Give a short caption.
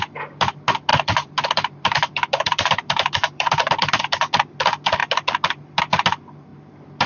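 Typing on a computer keyboard.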